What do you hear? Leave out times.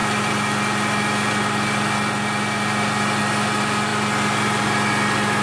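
Prochem Legend truckmount carpet-cleaning machine running steadily under load, engine and vacuum going at high speed.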